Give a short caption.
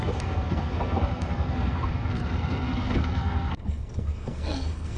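Small open motorboat running across the water, with its outboard motor and wind on the microphone making a steady noise.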